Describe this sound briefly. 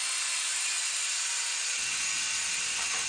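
DeWalt sliding compound miter saw running and cutting a 45-degree bevel through painted base molding: a steady high-pitched saw noise.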